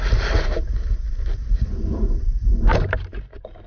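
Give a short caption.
Water sloshing and splashing in bursts over a steady low rumble.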